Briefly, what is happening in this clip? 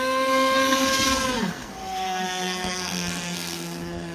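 Nitro model-airplane glow engine driving the propeller of an RC airboat, running with a steady high buzz.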